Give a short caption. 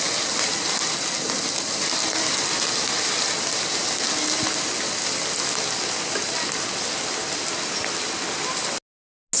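Steady rain pattering on leaves in woodland.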